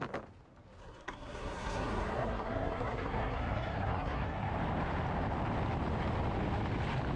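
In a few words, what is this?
ski jump wind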